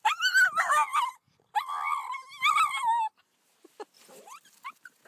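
A small Jack Russell-type terrier whining in two long, high cries with a wavering pitch, begging for a wooden stick to be thrown. Faint scrapes and clicks follow in the last two seconds.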